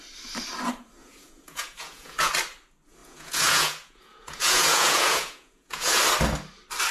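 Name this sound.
trowel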